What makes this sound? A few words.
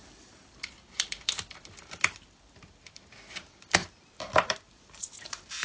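packing tape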